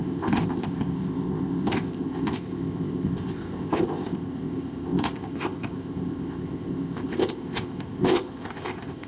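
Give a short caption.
JCB backhoe loader's diesel engine running steadily under load as the backhoe digs, with repeated knocks and clatter of the bucket in rocky soil and stones.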